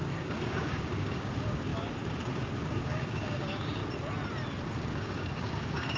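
Small gasoline engines of go-kart-style ride cars running in a steady drone, with faint voices of people around the track.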